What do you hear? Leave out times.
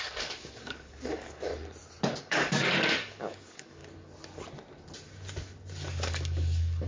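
Scattered rustling and light knocks of things being handled.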